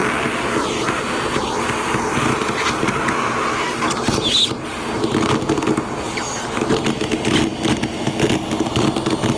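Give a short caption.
Vacuum cleaner running with its hose wand sucking up scraps of tissue paper off carpet.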